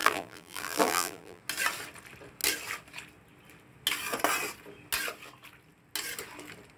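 Flat metal spatula scraping and clinking against a metal kadai while stirring a thick potato curry, in short strokes about once a second.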